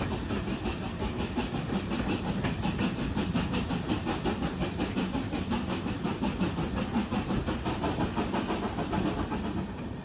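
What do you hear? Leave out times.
Passenger coach running along the track, its wheels rumbling and rattling on the rails, heard from an open carriage window with the rush of the moving air.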